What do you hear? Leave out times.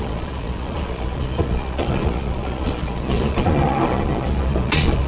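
Passenger railroad coach rolling along the track: a steady low rumble with a few sharp clicks and knocks from the wheels on the rails.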